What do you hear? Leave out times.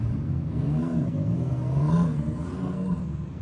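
A vehicle engine revving.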